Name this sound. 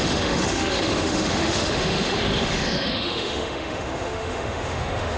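freight train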